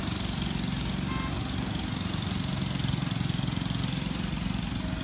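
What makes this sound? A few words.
excavator engine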